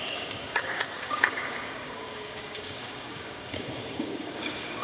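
Athletic shoes squeak briefly on a badminton court floor, followed by a few scattered sharp taps over the low background of an indoor sports hall between rallies.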